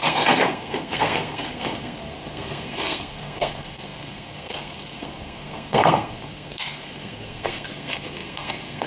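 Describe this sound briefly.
Small cardboard product box being handled and opened: scattered rustles, taps and light clicks at irregular intervals.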